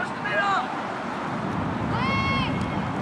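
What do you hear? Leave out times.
Short shouts and calls from several voices at intervals over steady outdoor background noise.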